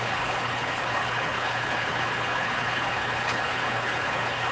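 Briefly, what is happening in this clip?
Engine lathe running steadily with its spindle at about 1000 RPM: a constant motor hum under a steady high gear whine and hiss.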